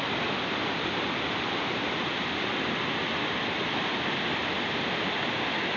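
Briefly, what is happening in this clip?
Fast mountain stream rushing over rocks: a steady rush of white water.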